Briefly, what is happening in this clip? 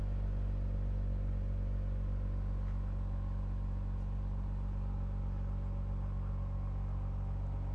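Audi RS5 Sportback's 2.9-litre twin-turbo V6 idling steadily, with no revving.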